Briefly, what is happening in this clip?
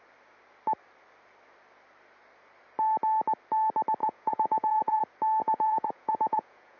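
GB3CS amateur radio repeater sending keyed audio tones over a hissing FM channel. A quick cluster of pips comes first.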